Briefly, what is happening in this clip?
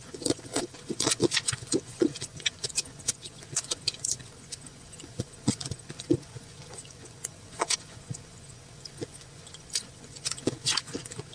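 Lego bricks and small plastic pieces clicking and clattering as they are picked from a pile and pressed together by hand: irregular sharp clicks, over a faint steady low hum.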